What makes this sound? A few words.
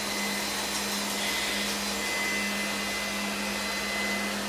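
machine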